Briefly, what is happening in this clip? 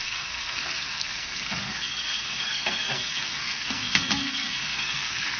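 Whole chicken deep-frying in hot oil in a frying pan: a steady bubbling sizzle, with a few soft knocks now and then.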